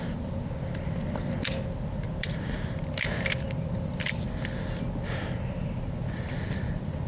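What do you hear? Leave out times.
Sharp mechanical clicks from an airsoft pistol being worked by hand, its slide and action snapping as it is checked over. There are a couple of single clicks early on.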